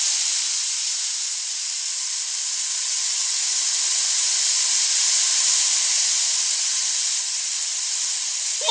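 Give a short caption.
Steady hiss of sand pouring down in a stream onto toy vehicles.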